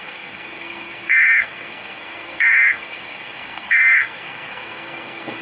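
Three short, identical high beeps about 1.3 seconds apart from a Midland weather alert radio's speaker, over a faint steady hiss.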